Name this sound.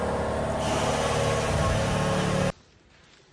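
masking paper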